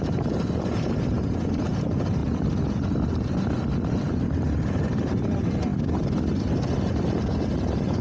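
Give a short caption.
BMW R1250 GS Adventure motorcycle riding along at a steady speed: its boxer-twin engine runs evenly under a loud, constant rush of wind and road noise.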